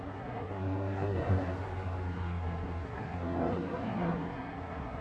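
A road vehicle's engine going by: a low, steady hum that swells about a second in and shifts to a higher pitch around three seconds in, then fades, over a constant background rumble.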